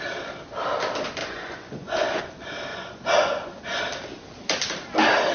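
A woman breathing hard from exertion during a dumbbell workout: loud gasping breaths in and out, about one a second.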